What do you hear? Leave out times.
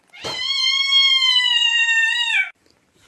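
A deaf white long-haired cat meowing loudly over and over in excitement.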